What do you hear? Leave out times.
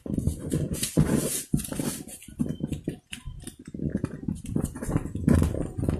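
A sheet of coloured paper being folded and its creases pressed down by hand.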